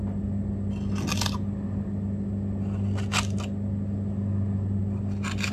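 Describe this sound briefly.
Small glass leaf pieces being set down on a glass sheet.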